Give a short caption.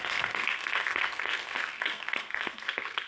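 Audience applauding.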